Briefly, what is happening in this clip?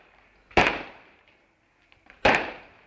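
Fireworks exploding.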